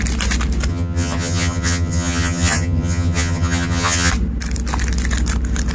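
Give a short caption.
Thin plastic packaging bag crinkling and tearing as fingers pick it open and pull out a pair of earphones, with many short crackles throughout.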